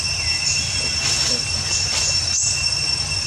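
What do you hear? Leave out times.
Insects chirping: a steady high-pitched trill with rapid pulsed chirps coming in runs, over a low steady rumble, with scattered faint clicks.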